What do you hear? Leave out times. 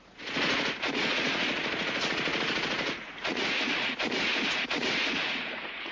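Heavy battle gunfire.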